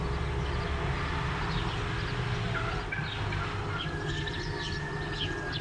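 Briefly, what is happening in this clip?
Outdoor village ambience.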